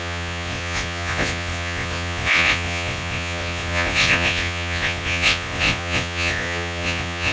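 Paper cards being handled and pressed down on a craft mat: faint paper movement with a few sharp taps, the loudest about two and a half seconds in.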